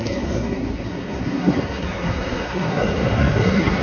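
Freight train wagons rolling past close by: a steady rumble of steel wheels on the rails, growing louder about three seconds in.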